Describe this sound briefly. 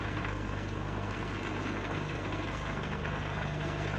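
Electric vibrating table for concrete interlocking paver moulds running with a loud, steady hum and rattle, compacting the concrete in the moulds.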